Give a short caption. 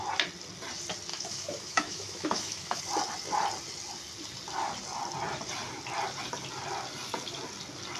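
Onion, garlic, capsicum and ginger-garlic paste sizzling in hot oil in a non-stick frying pan while a metal spoon stirs and scrapes them, with scattered sharp clicks of the spoon against the pan.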